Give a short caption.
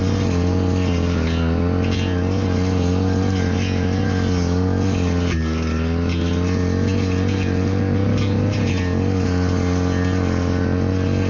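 Handheld brush cutter's small petrol engine running at high speed while cutting grass, its pitch wavering slightly as the head meets the growth.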